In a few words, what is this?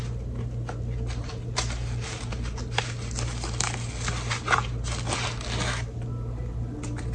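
packaging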